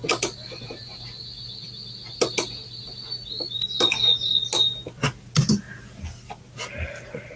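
A computer mouse clicked a number of times, several clicks coming in quick pairs. A faint, high, steady whistle sounds underneath through the first half and wavers just before it stops.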